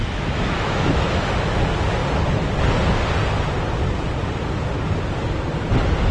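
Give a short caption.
Ocean surf breaking and washing over black lava rocks, with wind rumbling on the microphone.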